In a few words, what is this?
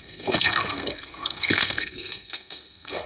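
outdoor ambience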